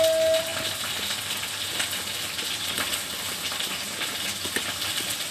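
Wire whisk stirring and scraping a thick spice-and-yogurt marinade against the sides of a bowl: a continuous rapid rustling scrape with fine irregular clicks.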